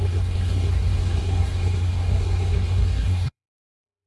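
Steady low hum with a faint hiss, like an open desktop computer's fans and power supply running, that cuts off suddenly to dead silence about three and a half seconds in.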